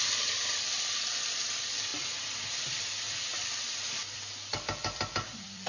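Diced vegetables tipped into a hot pot sizzle loudly at once, and the sizzle slowly dies down over a few seconds. About four and a half seconds in, a utensil stirring in the pot gives a quick run of clicks and scrapes against the metal.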